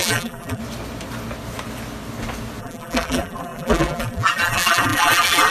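A few light knocks of cutlery being set down on a metal baking sheet, then about a second of a plastic snack bag crinkling near the end.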